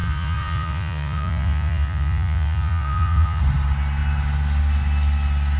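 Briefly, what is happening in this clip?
Old John Deere 24A skid steer's engine running steadily under working load, its level rising and falling a little.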